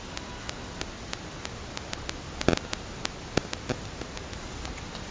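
Shallots, dried red chillies and other whole ingredients dropped by hand into a mixer-grinder jar: a few light clicks and taps against the jar, the loudest about three seconds in, over a faint steady hiss and a faint regular ticking.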